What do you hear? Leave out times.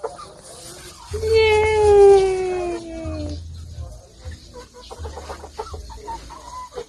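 Rhode Island Red chickens clucking in short scattered calls.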